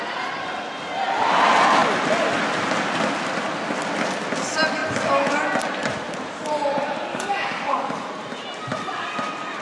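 Badminton rally: sharp cracks of rackets striking the shuttlecock, a few seconds apart, over a busy crowd of voices that swells into cheering about one and a half seconds in.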